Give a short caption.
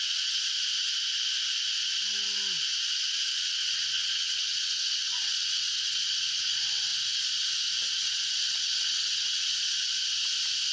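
Steady, dense, high-pitched chorus of small calling animals, unbroken throughout.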